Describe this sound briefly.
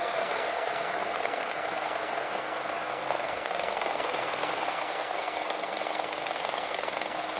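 Steady engine noise of vehicles moving slowly along a road, holding an even level with no sudden events.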